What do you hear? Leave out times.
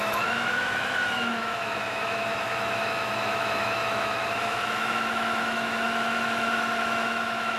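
Bucket truck's engine running with the PTO engaged, driving the hydraulic pump in a steady whine as the aerial boom is lowered.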